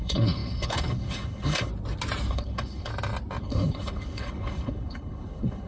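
Eating sounds: a plastic spoon clicking and scraping against a dish of ice cream, with short mouth sounds, in a series of small irregular clicks over a low steady hum.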